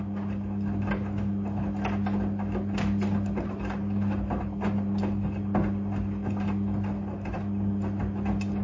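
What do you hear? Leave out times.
Midea front-loading washing machine tumbling a wet load during the wash: a steady motor hum with frequent clinks and knocks as zippers and clothes hit the steel drum.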